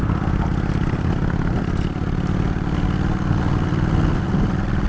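Kawasaki VN 800 bobber's V-twin engine running steadily under way, with no revving up or down.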